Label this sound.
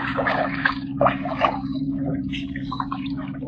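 water lapping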